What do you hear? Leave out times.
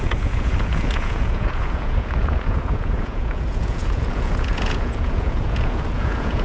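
Wind buffeting a helmet-mounted GoPro at speed on a Pivot Firebird mountain bike, over the tyres rolling on gravel and dirt, with scattered clicks and rattles from the bike.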